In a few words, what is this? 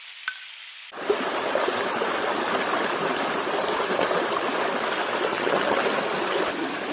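river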